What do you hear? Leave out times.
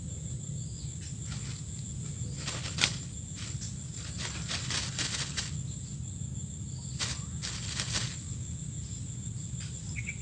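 Insects droning on one steady high note, with a few short bird chirps and scattered sharp clicks.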